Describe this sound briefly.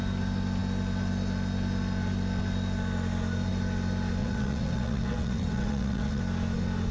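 Kubota BX1880 compact tractor's three-cylinder diesel engine running steadily while the tractor drives along.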